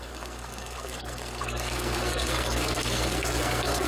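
Small paludarium waterfall trickling and splashing into the tank water, growing louder over the first couple of seconds.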